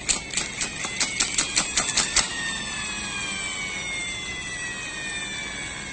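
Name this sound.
toy truck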